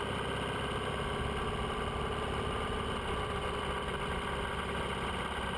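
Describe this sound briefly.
Motorcycle engine heard from on board, most likely the AJS 650 CSR parallel twin, pulling away from a standstill and riding on at low speed. Its note rises and falls several times as it accelerates and changes gear.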